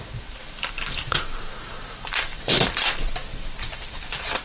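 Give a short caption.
A foil trading card pack crinkling and tearing open, with the cards handled.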